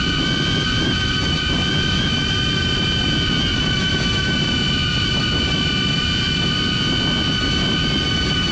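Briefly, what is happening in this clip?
DJI Avata FPV drone with Axis C175 motors in flight, its motors and propellers giving a loud, steady high whine that holds almost the same pitch, over a low rumble of wind.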